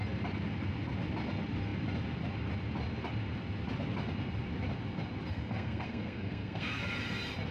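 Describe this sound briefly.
Passenger train coaches rolling past, their wheels clicking over the rail joints over a steady rumble.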